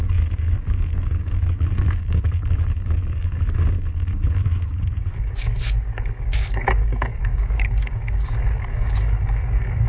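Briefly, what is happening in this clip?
Mountain bike riding down a leaf-covered dirt trail, heard as a steady low wind rumble on the microphone with tyre noise.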